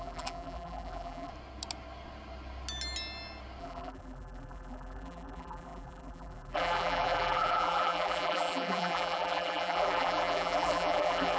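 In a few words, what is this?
radio static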